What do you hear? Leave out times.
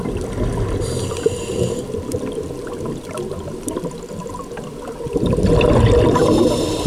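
Scuba diver breathing through a regulator underwater.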